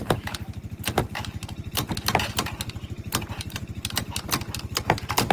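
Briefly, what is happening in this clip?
ATV engine idling with a steady, even putter, while sharp clicks and knocks sound irregularly over it.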